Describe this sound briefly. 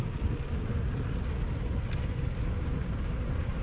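Wind rushing over the microphone of a camera riding along on a moving mountain bike, with a steady whirr from the rolling bike.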